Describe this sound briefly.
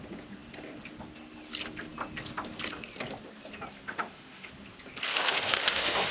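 Water sloshing and splashing around a small aluminium boat.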